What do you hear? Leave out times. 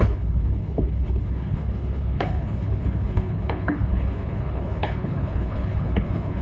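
A spatula stirring buttermilk in a glass bowl.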